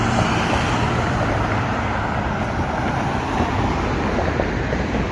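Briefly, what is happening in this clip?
Steady road traffic noise from cars passing on a city street below.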